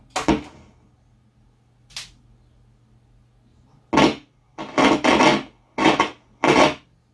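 Controls of an old Ei Melos Luxe IC radio-gramophone being worked. There is a click, then, from about four seconds in, five or six harsh scratchy bursts as the knobs are turned, over a faint steady low hum.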